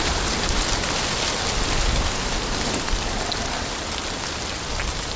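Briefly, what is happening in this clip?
Wind blowing through brush and leaves and buffeting the microphone: a steady rushing hiss with a low rumble, rising and falling in gusts.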